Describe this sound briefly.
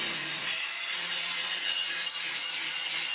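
Handheld angle grinder with an abrasive disc grinding rust off a steel crosscut saw blade: a steady motor whine under loud, harsh grinding hiss.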